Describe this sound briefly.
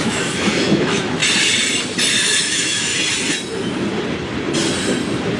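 Loaded coal hopper cars rolling past on the rails in a steady, loud rumble, with steel wheels squealing in short high-pitched spells several times.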